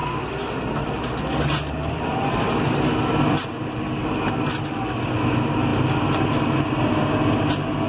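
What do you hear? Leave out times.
John Deere 6150R tractor's six-cylinder diesel engine and drivetrain heard from inside the cab while accelerating hard on the road, with whines rising in pitch as road speed climbs towards 43 km/h. The steady drone gets gradually louder.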